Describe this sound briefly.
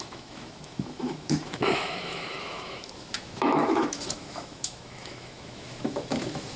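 Hands pulling and working old automotive wiring free from a harness: rustling and scraping of wires and tape, with scattered light clicks and knocks.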